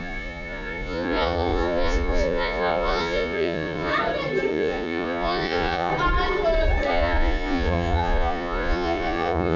Collège Twinger, rue Ovide, Strasbourg, France - Alarm testing, collège Twinger, Strasbourg, FRANCE
Recording by the student, during an alarm test on friday morning, with ZOOM H2.
LATI Program 2017